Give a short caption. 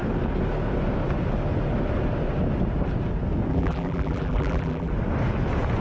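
Steady wind buffeting the microphone of a camera on a moving Honda PCX 150 scooter, with the scooter's engine and road noise running underneath as a continuous low rumble.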